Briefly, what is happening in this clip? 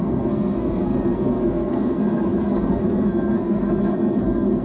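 BNSF manifest freight train passing, a steady, unchanging rumble.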